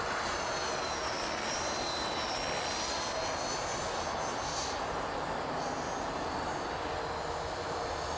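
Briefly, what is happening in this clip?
450-size electric RC helicopter flying overhead.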